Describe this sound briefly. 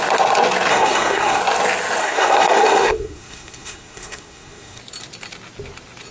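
Scrubbing and rinsing a freshly cast metal mask in a steel sink: brushing and rubbing with water running.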